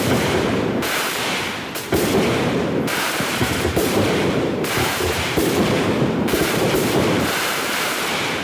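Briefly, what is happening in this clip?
Black Cat Pro 200, a 16-shot consumer fireworks cake, firing shot after shot.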